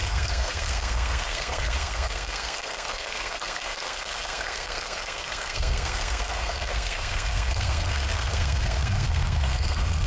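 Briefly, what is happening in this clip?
A shallow stream flowing over a stony bed, an even rush of water.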